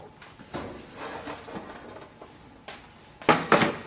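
Kitchenware being set down on a countertop: a metal baking sheet and ceramic ramekin dishes knock against it. The loudest part is a quick run of sharp knocks near the end, with softer rubbing in between as the counter is wiped with a cloth.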